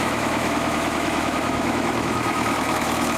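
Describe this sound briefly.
Grey Fergie (Ferguson TE20) tractor engine idling steadily, running again after five years standing.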